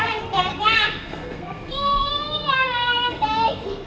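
A child's voice: a few short vocal sounds, then one long drawn-out sung note that dips in pitch before it stops shortly before the end.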